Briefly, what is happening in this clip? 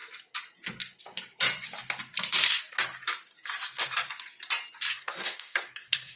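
Irregular clicks and knocks of hard rifle parts being handled and pressed together, with a metal screwdriver tapping against them, as the bolt assembly and steel spring-lock pin are worked into the receiver of a homemade airsoft rifle.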